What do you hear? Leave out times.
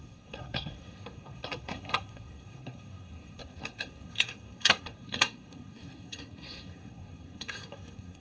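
Metal motorcycle clutch parts (clutch basket, plates and drum) clicking and clinking against each other as they are handled and fitted onto the engine. The knocks are irregular.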